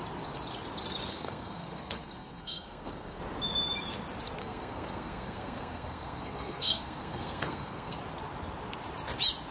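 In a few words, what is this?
songbird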